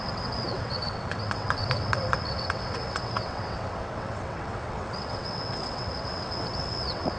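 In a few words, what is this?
dog whistle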